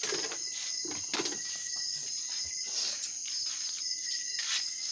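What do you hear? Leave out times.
Steady high-pitched chirring of night insects, crickets among them.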